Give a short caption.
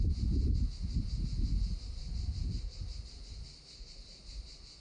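A chorus of cicadas buzzing steadily with a fine, fast pulse.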